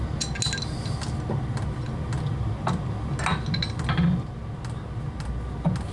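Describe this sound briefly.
Small steel chainsaw crankshaft parts and press tooling clicking and tapping against each other and the steel press bed as they are handled and set up.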